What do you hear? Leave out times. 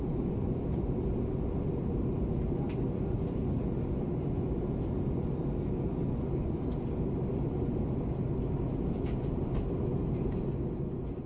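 Steady cabin noise inside an Airbus A321neo in flight.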